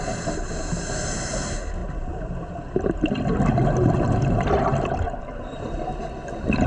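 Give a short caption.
Scuba diver breathing underwater through a regulator.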